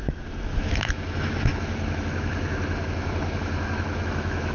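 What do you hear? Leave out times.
Powerboat engine running steadily with a low hum, heard from on board.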